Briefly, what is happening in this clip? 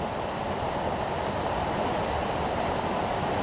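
Mountain stream running over rocks.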